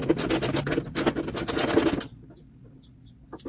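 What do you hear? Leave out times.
Hand work at a car's front end: scattered sharp clicks and knocks.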